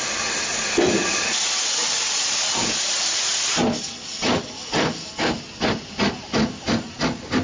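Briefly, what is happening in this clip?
Ex-military 0-6-0 saddle tank steam locomotive with steam blowing off from the top ahead of the cab: a loud, steady hiss.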